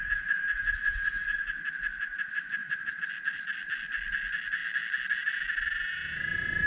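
Steady, high-pitched, rapidly pulsing trill of a night-calling animal. Near the end it smooths into a single held tone and a low rumble comes in.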